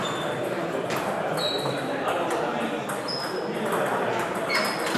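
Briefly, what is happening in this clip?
Table tennis balls clicking on tables and bats, many short sharp knocks from rallies at several tables. Under them is a steady hum of voices.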